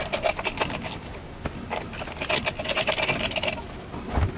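Hex driver turning the small beadlock ring screws on a steel 1.9-inch RC crawler wheel, with quick clicks and small scrapes of the tool on the screws and the rubber tire being handled, and a faster run of ticks about two seconds in. A dull thump near the end.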